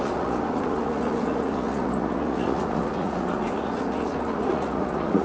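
Shuttle bus driving, heard from inside the cabin: a steady engine drone and road rumble, with a light knock or two near the end.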